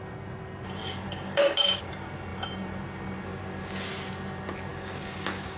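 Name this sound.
tea leaves pouring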